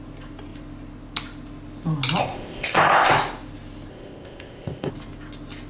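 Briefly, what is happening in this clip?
Kitchen utensil scraping and tapping against a bowl as a thick cheese mixture is scooped out and spread into a steel cake ring: scattered light clicks and knocks.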